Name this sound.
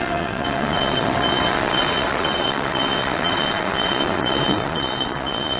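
train door beeper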